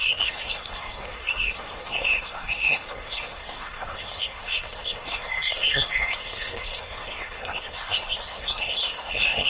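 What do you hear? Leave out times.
A chorus of birds chirping and calling: many short, quick chirps overlapping one another, with a few higher calls now and then.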